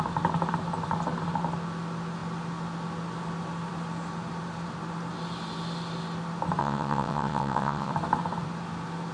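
Hookah water bubbling in bursts as it is drawn through the hose: one burst of gurgling right at the start and a second about seven seconds in, each lasting about two seconds, over a steady low hum.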